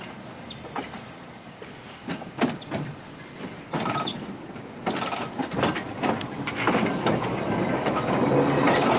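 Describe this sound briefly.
Third Avenue Railway System electric streetcar 629 passing close by on the track.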